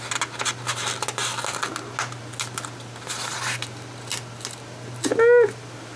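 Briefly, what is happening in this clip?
Paper and sticker sheets being handled and peeled: a run of crinkling, rustling and small sharp clicks.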